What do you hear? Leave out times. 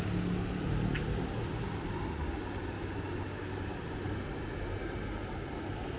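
Steady low rumble of background ambience, with no clear separate events.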